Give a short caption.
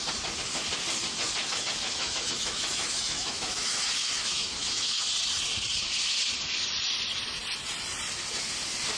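Steam locomotives working hard side by side: a rapid, steady beat of exhaust chuffs with loud steam hiss.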